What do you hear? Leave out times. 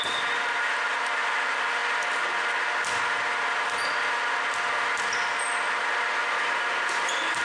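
Basketball play on a hardwood gym floor: scattered sneaker squeaks and ball bounces over a loud, steady hum that runs throughout.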